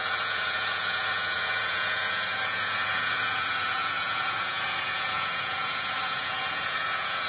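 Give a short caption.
Milking machine's belt-driven vacuum pump running steadily, with a strong hiss of air over a steady hum.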